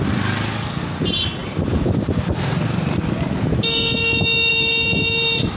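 A vehicle horn sounds once about three and a half seconds in, a steady single note held for nearly two seconds. Underneath runs the engine, tyre and wind noise of a moving two-wheeler in town traffic.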